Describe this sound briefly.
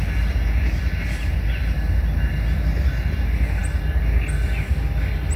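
Birds chirping over a steady low outdoor rumble.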